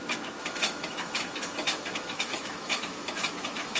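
Clock ticking steadily, a few ticks a second.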